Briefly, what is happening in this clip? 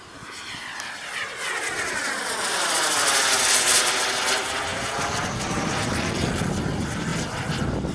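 Radio-controlled scale Jet Provost T5 model jet making a pass.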